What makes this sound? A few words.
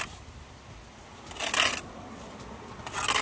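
trowel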